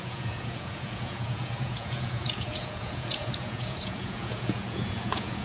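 Light clicks and rattles of loose wiring and a plastic connector being handled, scattered over a few seconds, over a steady low background rumble.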